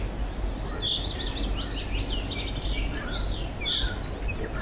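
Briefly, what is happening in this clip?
Several nightingales singing at once: quick runs of repeated notes and short trills mixed with scattered chirps, continuing without a break.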